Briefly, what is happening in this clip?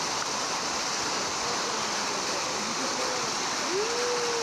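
Waterfall: a steady, loud rush of white water pouring over rocks close by.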